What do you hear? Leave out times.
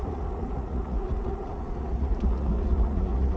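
Riding noise from a Lectric XP Lite e-bike on a sidewalk, picked up by the action camera's microphone.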